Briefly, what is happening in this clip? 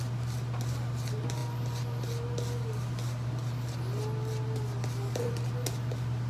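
Shaving brush scrubbing lather over the face and beard, a soft bristly brushing with small clicks, over a steady low hum. A faint wavering tone rises and falls a few times.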